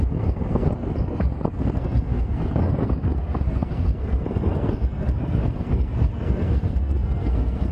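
Wind buffeting the camera's microphone on an open ship deck: a loud, uneven low rumble.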